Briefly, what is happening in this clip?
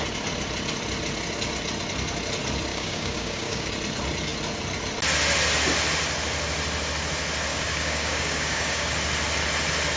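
Sawmill machinery running.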